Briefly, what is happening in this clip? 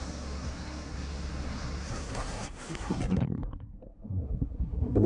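Pool water splashing and sloshing right at the microphone as a person moves through it.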